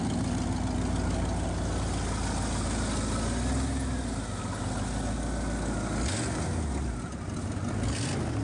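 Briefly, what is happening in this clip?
Ford pickup truck's engine running, a steady low note whose pitch shifts a few times as the revs change.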